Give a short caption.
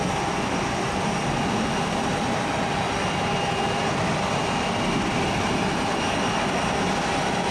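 Boeing 757-200 jet engines.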